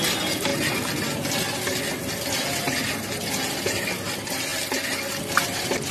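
Thin stream of water pouring from a miniature hand pump's spout into a small clay pot, a steady trickling splash as the pot fills. One brief sharp tap about five and a half seconds in.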